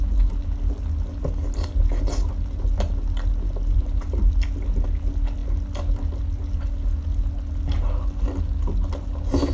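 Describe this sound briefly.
Wet mouth sounds of someone eating saucy octopus off a skewer: irregular smacks, slurps and chewing over a low steady hum.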